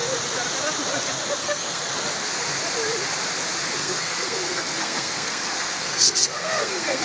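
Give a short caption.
Waterfall water rushing and splashing over rocks, a steady loud roar.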